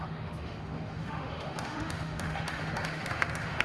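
Crowd chatter echoing in a gymnasium during a basketball game. From about two seconds in, sharp knocks and squeaks come from the court, with two short, loud squeaks near the end, as play resumes on the hardwood.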